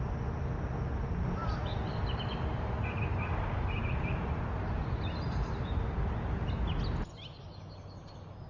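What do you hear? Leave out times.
Wild birds chirping and calling outdoors.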